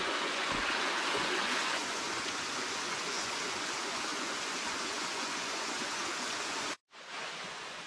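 Shallow mountain stream running over rocks across a trail, a steady rushing of water. It cuts off abruptly about seven seconds in, and a quieter steady outdoor background follows.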